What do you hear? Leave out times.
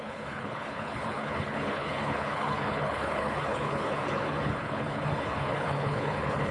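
Steady drone of a military C-130-type transport's turboprop engines running as it taxis, with a low hum held throughout.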